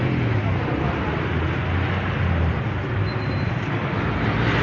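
Steady street traffic noise, a continuous low rumble of passing road vehicles.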